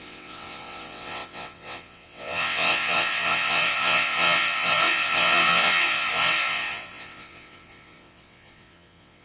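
Two-stroke petrol chainsaw starting up and running at a low idle. About two seconds in it is revved hard for roughly four seconds, the pitch rising and falling several times, then it settles back to a quiet idle.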